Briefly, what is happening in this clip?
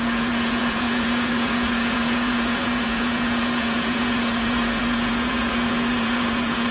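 Electric heat gun running steadily, blowing hot air onto a crankshaft ball bearing: a rush of air with a steady hum from its fan motor.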